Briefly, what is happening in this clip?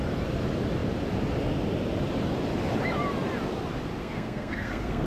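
Ocean surf washing onto a sandy beach, mixed with wind rumbling on the microphone.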